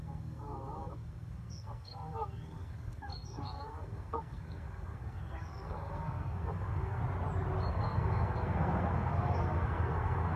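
Waterfowl calling on the lake: several short honking calls with a wavering pitch in the first half, with faint high bird chirps among them. A steady rushing noise builds from about halfway through and becomes the loudest sound.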